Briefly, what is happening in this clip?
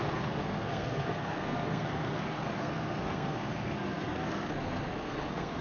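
Small diesel locomotive's engine running steadily as it hauls a coupled steam locomotive along the yard.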